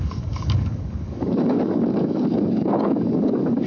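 Military helicopters firing a salvo of rockets: a deep rumble with a few sharp cracks. About one and a half seconds in it changes abruptly to a steadier rushing noise.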